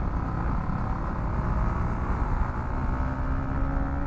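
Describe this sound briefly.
Motorcycle engine running on the move, under heavy wind rumble on the action camera's microphone.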